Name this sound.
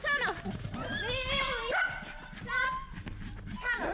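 dog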